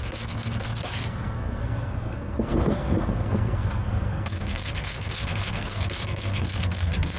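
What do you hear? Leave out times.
Hand trigger spray bottle of Fluid Film being pumped, a fast run of squirts onto the truck's undercarriage.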